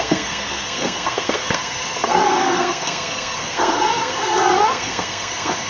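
Cat calling twice while the cats play, two drawn-out calls of about a second each that bend up and down in pitch, after a few faint clicks.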